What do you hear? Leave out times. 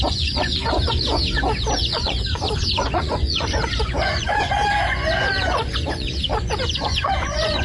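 Chickens clucking.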